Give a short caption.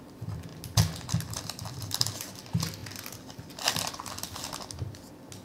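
A Topps Allen & Ginter baseball card pack being torn open. Its wrapper crinkles and tears faintly in a few short crackly bursts, and the cards rustle as they are handled.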